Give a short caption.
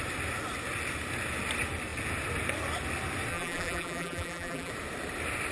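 Longboard wheels rolling over asphalt: a steady low rumble, with wind on the microphone.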